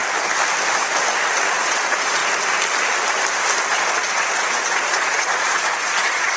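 Audience applauding, steady and dense throughout.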